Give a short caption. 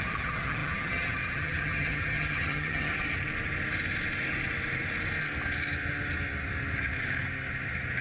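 Ski-Doo snowmobile engine running steadily under way.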